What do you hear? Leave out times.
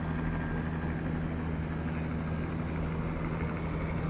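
A steady low-pitched mechanical drone that holds one pitch throughout, over an even wash of outdoor noise.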